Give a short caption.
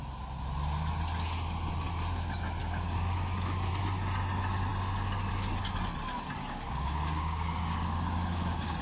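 Bulldozer's diesel engine working under load.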